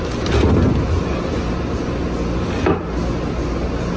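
Parts and packaging handled on a workbench: a brief clatter about half a second in and a single sharp knock about three seconds in, over a steady low rumble.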